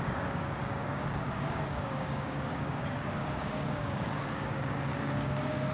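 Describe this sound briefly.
Fast RC boat's motor running at a distance as it circles the pond, its pitch wavering up and down, over a steady rushing noise.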